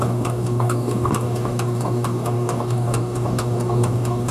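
Toaster oven's mechanical timer ticking steadily, about four ticks a second, still running, with one louder click about a second in. Under it runs a steady electrical hum.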